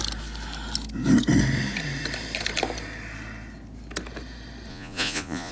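Small clicks and light rattles of die-cast metal and plastic toy vehicles being handled in the fingers, with a louder knock about one and a half seconds in.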